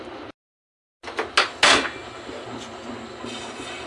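Low handling noise, a brief dropout to silence, then a few sharp metallic knocks, the loudest just under two seconds in: a frying pan being set on a gas stove.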